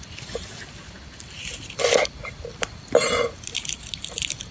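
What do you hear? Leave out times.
Cleaver slicing onion and tomato on a wooden cutting board: short crisp crunches as the blade goes through, with several sharp knocks of the blade on the board.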